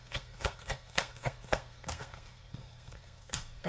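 A deck of tarot cards being shuffled by hand: a run of sharp card snaps and taps, about three a second, thinning out, with one louder tap near the end.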